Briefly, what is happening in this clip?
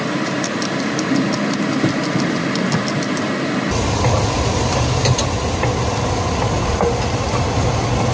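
Sliced vegetables sizzling in a frying pan, a steady hiss full of fine crackles, with a few sharp clicks of a spatula against the pan as they are stirred.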